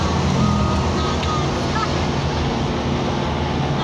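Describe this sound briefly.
Isuzu Elf minibus's diesel engine running on the move, heard from inside the cab with steady road and wind noise.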